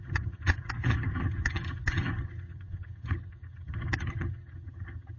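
Bicycle riding over pavement, heard through a GoPro Hero 2 mounted on the seat post: a steady low rumble of road vibration with many sharp knocks and rattles from bumps.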